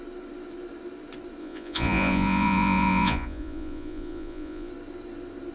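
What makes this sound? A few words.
desoldering gun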